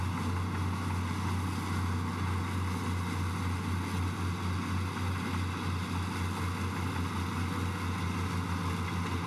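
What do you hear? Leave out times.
Komatsu bulldozer's diesel engine running steadily, an even drone with no change in speed.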